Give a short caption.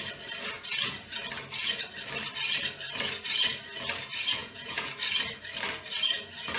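Steel machete blade, forged from a leaf spring, stroked back and forth across a sharpening stone held in a vise.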